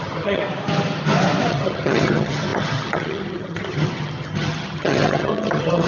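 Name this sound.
table tennis ball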